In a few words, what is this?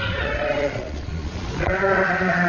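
sheep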